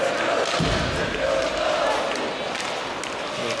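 Ice hockey game in an arena: crowd murmur with sharp knocks of sticks and puck on the ice, and a heavy thud about a second in.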